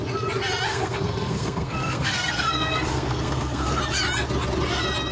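Chickens clucking and cackling, a short call about once a second, over a low steady hum.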